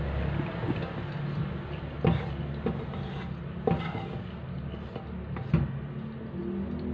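Boiled chicken pieces being pushed out of a metal wok with a wooden spatula into a wire strainer over a steel pot: a steady wet scraping and sliding noise broken by about four sharp knocks as the wok and spatula hit the strainer.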